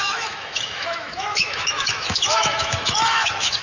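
Basketball being dribbled on a hardwood court, several bounces during play, with voices in the arena.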